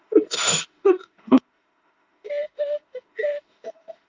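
Men's voices over a video call without words: a breathy laugh early on, a click, then a run of five or six short, steady-pitched vocal notes.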